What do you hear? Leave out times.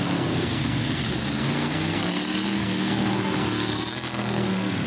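Engines of several rear-wheel-drive ice-racing cars revving hard, their pitch rising and falling again and again as they accelerate and lift through the corners, several engines overlapping.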